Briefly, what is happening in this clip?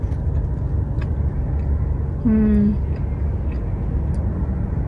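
A person biting into and chewing a toasted flatbread spinach feta wrap, with several crisp crunches and rustles of its paper sleeve, over a steady low hum in a car's cabin.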